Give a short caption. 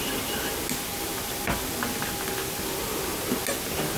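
Single-pin picking of a Jeddo five-pin euro cylinder lock: a pick working the pins under tension, faint scraping broken by about six sharp metallic clicks at irregular intervals.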